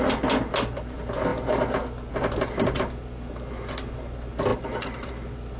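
Stripped electrical wires being handled and twisted together by hand: irregular small clicks and rustles of wire and insulation, busiest in the first few seconds and thinning out toward the end.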